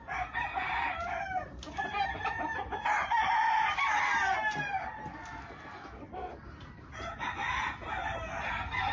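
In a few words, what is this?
rooster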